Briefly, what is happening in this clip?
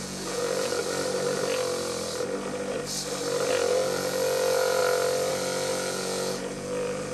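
Bench-mounted wire wheel running with a steady motor hum, with a rasping hiss each time the chisel's tang is pressed against it, stripping rust and old glue from the tang.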